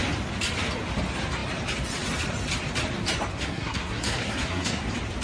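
Earthquake ground shaking: a continuous low rumble with buildings and loose objects rattling, and irregular sharp clatters every second or so.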